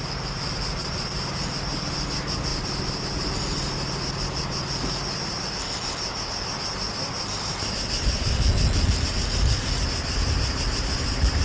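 Loud, steady chorus of chirring insects in summer, pulsing rapidly. From about eight seconds in, low rumbling gusts of wind on the microphone join it.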